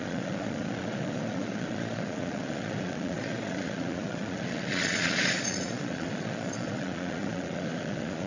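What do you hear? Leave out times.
A steady low mechanical hum.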